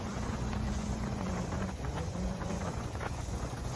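Harley-Davidson chopper's V-twin engine running steadily as it rides along, its note dipping slightly partway through, with wind buffeting the microphone.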